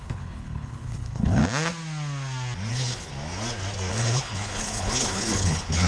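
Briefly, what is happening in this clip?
Off-road dirt bike engine revving hard on a steep climb, its revs rising and falling in repeated bursts.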